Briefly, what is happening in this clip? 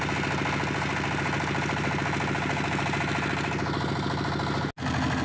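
A boat engine running steadily under way, a dense drone of even tones with a rushing hiss over it for much of the time.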